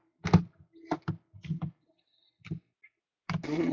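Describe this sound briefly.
Hard plastic trading-card holders clicking and tapping against a wooden desk as cards are handled and laid down. A few scattered clicks come first.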